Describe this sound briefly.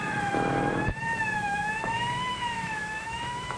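Several fire engine sirens wailing at once at different pitches, rising and falling over an engine rumble, and fading away as the apparatus pulls out.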